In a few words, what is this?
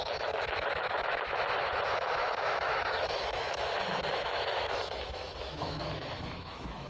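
spirit box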